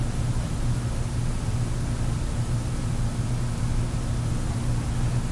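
Steady low electrical hum with an even hiss underneath, unchanging throughout: the background noise of the recording. The palette knife's strokes on the canvas do not stand out from it.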